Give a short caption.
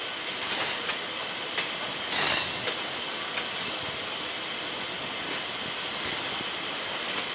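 Steady running noise of train wheels on rails, heard from the open door of a moving suburban local with a train of passenger coaches running alongside.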